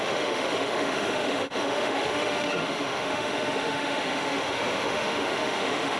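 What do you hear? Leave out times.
A machine running steadily: an even, loud hiss with a hum of several steady tones.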